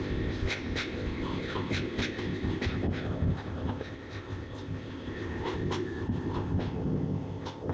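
Freight train of loaded container flat wagons rolling past: a steady low rumble with wheels clicking over rail joints a couple of times a second, easing off a little near the end as the last wagon goes by.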